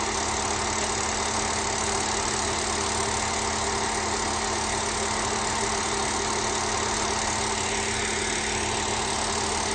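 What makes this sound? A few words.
diesel train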